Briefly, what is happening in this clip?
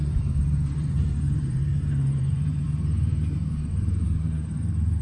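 Diesel engine of a John Deere tracked log loader running with a steady low drone.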